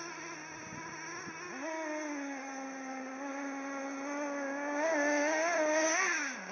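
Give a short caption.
Small two-stroke glow engine of a nitro RC car, driven with the throttle worked up and down.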